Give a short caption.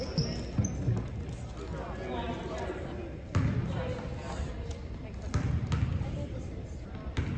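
Basketball bouncing on a hardwood gym floor, a handful of separate bounces, under steady spectator chatter in the gym.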